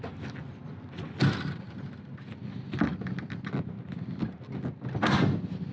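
Hard plastic cracking and knocking as a fractured fuel tank inlet check valve is wrenched and broken free of the plastic fuel tank by hand. There are three loud sharp cracks, about a second and a half, three seconds and five seconds in, with smaller clicks and creaks between them.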